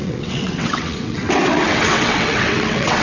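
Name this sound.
pool water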